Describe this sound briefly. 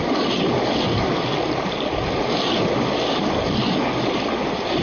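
Fast river current rushing steadily over a shallow stony bed, with wind buffeting the microphone.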